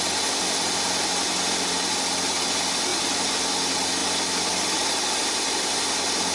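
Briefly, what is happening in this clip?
Toyota Corolla engine idling steadily while still cold, heard close from the engine bay.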